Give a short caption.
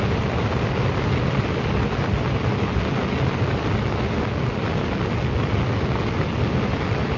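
Heavy rain falling, a dense, steady hiss.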